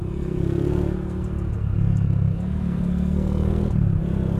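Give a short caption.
Motorcycle engine running at road speed, heard from the bike itself.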